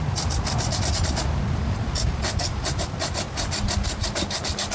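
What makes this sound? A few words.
hand saw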